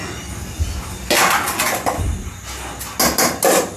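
Steel dog-feeding bowls and a steel pot clanking and scraping: one short scrape about a second in, then a quick run of sharp metallic clinks near the end.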